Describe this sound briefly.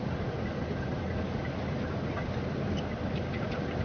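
A steady low rumble.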